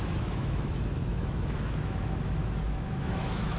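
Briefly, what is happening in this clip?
Steady low rumble of a vehicle passing close by, with wind buffeting the microphone.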